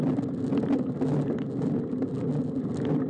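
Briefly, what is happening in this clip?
Steady rumble and rattle of a bicycle ridden fast along a bumpy dirt trail, heard from a camera on the moving bike, with wind buffeting the microphone and frequent knocks from bumps.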